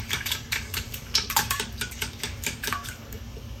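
Whisk clicking and tapping irregularly against a ceramic bowl, several light clicks a second, as eggs and milk are beaten together.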